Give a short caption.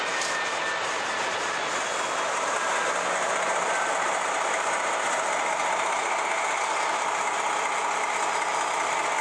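A DB class 218 diesel locomotive heard up close.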